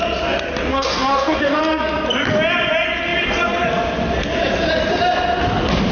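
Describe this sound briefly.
Futsal game in a sports hall: players' voices calling across the court, with the ball being kicked and bouncing on the wooden floor, all echoing in the large hall.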